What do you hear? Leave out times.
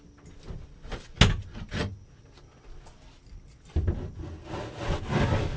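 Wooden bed-filler board and sofa pieces being handled.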